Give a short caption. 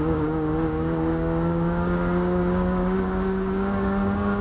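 Mazda RX-7's two-rotor rotary engine at racing speed, heard from inside the cockpit.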